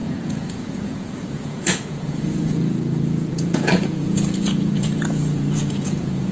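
Light clicks and taps of small objects being handled and set down on a tabletop, with one sharper click about two seconds in, over a low steady hum.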